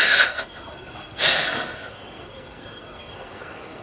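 A woman sobbing in short breathy gasps, two of them about a second and a half apart.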